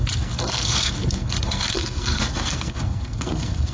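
Crinkling and rustling of the red plastic backing liner being peeled off the EZ Lip's adhesive tape, with scattered small clicks and taps as the rubber lip is pressed onto the bumper, over a steady low hum.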